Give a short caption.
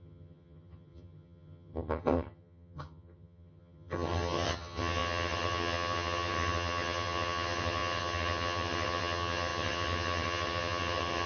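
Mini lathe starting up after a couple of knocks.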